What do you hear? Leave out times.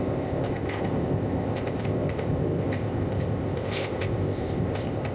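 A steady low background hum, with faint scratching and tapping of pens on paper as people write.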